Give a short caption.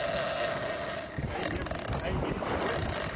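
Big-game fishing reel's drag whining in several short bursts as a bluefin tuna pulls line off against heavy drag, over a constant rumble of wind and water on the microphone.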